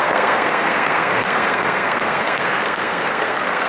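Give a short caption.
Audience applauding after a string orchestra's piece ends.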